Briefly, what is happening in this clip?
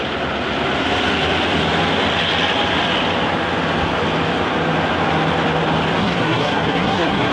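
EMD-engined diesel locomotives, led by ex-Victorian Railways S-class S303, running as they pull a loaded grain train slowly through a station.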